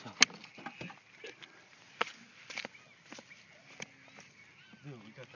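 A sharp knock about half a second in, then a few fainter clicks, with faint voices near the end.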